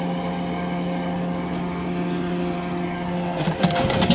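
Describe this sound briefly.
Motor-driven winch of a small tripod drop-hammer pile driver running with a steady hum as it hoists the hammer.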